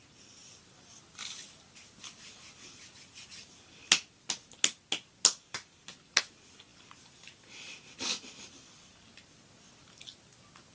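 Toast being eaten close to the microphone, with scattered crunchy bites and chewing. Halfway through comes a quick run of about seven sharp clicks, about three a second, louder than the eating.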